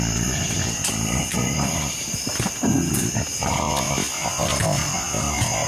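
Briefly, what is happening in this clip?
Low, drawn-out growls and roars come and go, with insects trilling steadily behind them.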